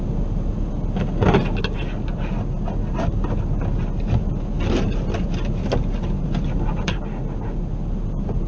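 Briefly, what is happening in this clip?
Snow brush and ice scraper scraping and knocking on a car windshield, heard from inside the cabin, in a string of short strokes over a steady hum.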